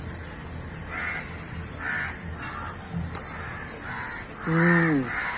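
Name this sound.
crow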